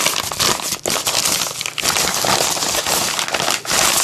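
A paper padded mailer (jiffy bag) crinkling and rustling as it is handled and opened, with a dense, irregular crackle throughout.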